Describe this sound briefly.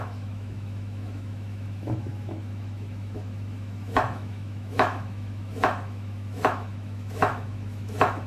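Kitchen knife slicing young green bananas into rounds on a plastic cutting board.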